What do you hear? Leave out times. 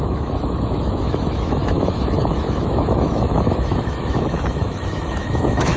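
Wind rushing over the microphone of a moving motor scooter, a steady low buffeting with the ride's road and engine noise mixed in underneath.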